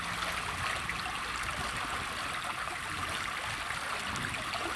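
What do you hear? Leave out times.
Ditch water pouring over the lip of an adjustable weir gate and churning below it, a steady rush.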